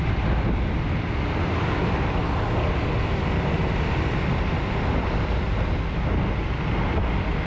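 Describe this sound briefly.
Steady road-traffic noise: engines and tyres of vehicles passing close by on a busy road.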